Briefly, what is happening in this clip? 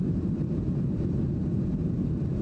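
Steady low roar inside the cabin of a Boeing 737-800 climbing after takeoff: its CFM56-7B turbofan engines and the air rushing past the fuselage, heard from a window seat over the wing. Even and unchanging, with no sudden sounds.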